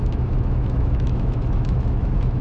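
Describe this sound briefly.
Steady road and engine noise inside a car cruising on a highway, a low, even drone of tyres and motor with a few faint ticks.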